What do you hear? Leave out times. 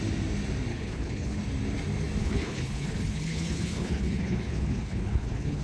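Jet ski engines whining out on the river, their pitch rising and falling, over a steady low rumble.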